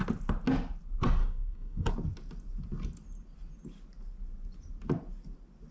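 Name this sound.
cat flap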